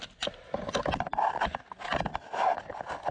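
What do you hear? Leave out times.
Irregular sharp knocks, clicks and scraping of an airsoft rifle and gear against a wooden pallet barricade as it is handled at cover.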